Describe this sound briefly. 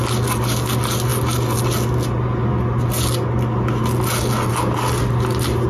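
Toothbrush bristles scrubbing a plastic light-switch plate and its toggles in quick back-and-forth strokes, a rapid scratchy brushing over a steady low hum.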